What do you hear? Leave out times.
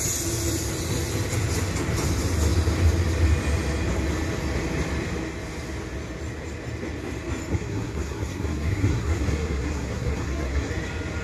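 CN double-stack container train rolling past close by: a steady rumble of its well cars' wheels on the rails, with a faint high wheel squeal.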